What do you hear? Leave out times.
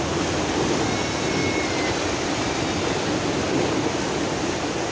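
Steady rushing of the Bono tidal bore, its waves breaking and churning along the riverbank.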